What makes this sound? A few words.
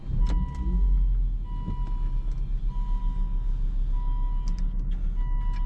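car engine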